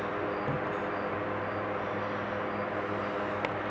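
Steady low background hum with a few faint steady tones running through it, and a faint tick near the end.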